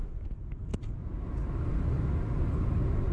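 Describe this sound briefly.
Steady low road and tyre rumble inside the cabin of a Honda City e:HEV hybrid sedan cruising at highway speed.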